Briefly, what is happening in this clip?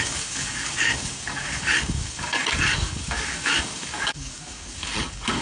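A hand tool working bamboo.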